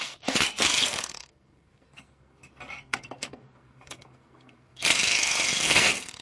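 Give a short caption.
Cordless impact wrench hammering bolts into a corn head stalk roll.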